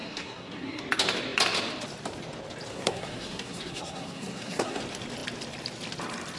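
Food-factory kitchen noise: a steady background hum with a series of sharp metallic clanks and knocks, the loudest two about half a second in.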